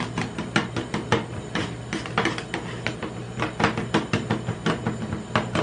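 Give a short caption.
Two metal spatulas chopping and scraping ice cream and KitKat pieces on a steel cold plate.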